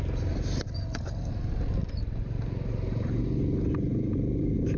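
Motorcycle engine running while riding over rough dirt ground, with a few sharp knocks from the bumpy track; the running grows a little louder about halfway through.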